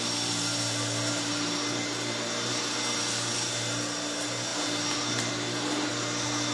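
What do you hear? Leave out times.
Hoover Turbopower vacuum cleaner running with a steady motor whine.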